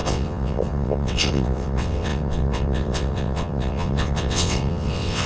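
An irregular series of light, sharp clicks and taps, roughly three a second, over a low steady hum.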